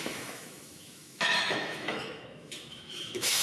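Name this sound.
moulding machine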